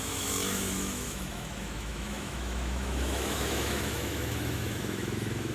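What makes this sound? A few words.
vehicle engine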